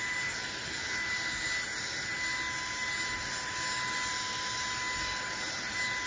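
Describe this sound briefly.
A EUROTO 300 W cordless stick vacuum running steadily: a high, even motor whine over the rush of air through the brush head as it sweeps a fabric sofa cover.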